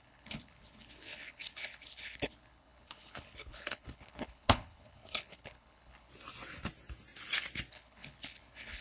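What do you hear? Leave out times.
Foil trading-card pack wrappers being torn open and cards handled: faint rustling with scattered sharp clicks.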